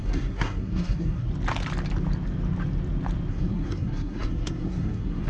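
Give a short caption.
Choppy water lapping and slapping against a small boat's hull in irregular splashes and clicks.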